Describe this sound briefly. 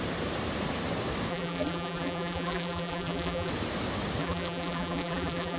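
Fast mountain river rapids rushing over boulders in small cascades: a loud, steady, dense rush of white water.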